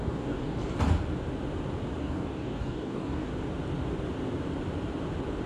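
Inside a stationary R179 subway car: one short thump about half a second in, as the sliding doors close just after the door chime. Then the steady hum of the car's air-conditioning and ventilation.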